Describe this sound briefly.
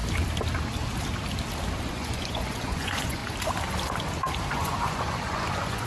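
Water running and trickling steadily.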